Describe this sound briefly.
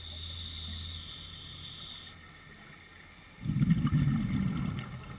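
Scuba diver breathing on an open-circuit regulator: a hissing inhale through the regulator.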